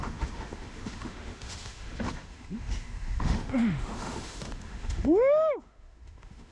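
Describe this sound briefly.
Mountain bike rolling fast down dirt singletrack: tyres on dirt and leaves, with the bike's frame and drivetrain rattling and knocking over bumps, and wind on the microphone.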